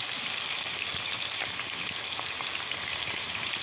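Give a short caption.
Marinated chicken pieces deep-frying in hot oil in a karahi, a steady sizzle thick with small pops and crackles.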